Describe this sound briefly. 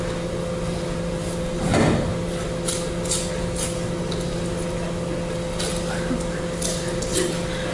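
Fingernails picking at a ketchup bottle's label, with other small handling noises at a table.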